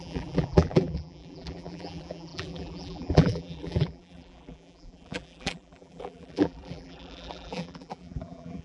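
Irregular knocks, clicks and clatter of fishing tackle being handled in a small boat, with gear bumping against the hull and tackle boxes. The loudest knocks come in the first few seconds.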